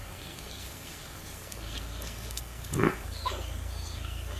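A single short animal grunt about three seconds in, over faint bird chirps and a low steady hum.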